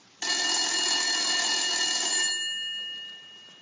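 A telephone bell ringing once for about two seconds, its tones dying away over the next second.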